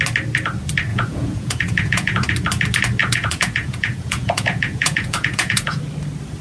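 Quick, faint clicking taps of a text message being typed on a smartphone touchscreen, in short runs of several taps a second that stop about five and a half seconds in.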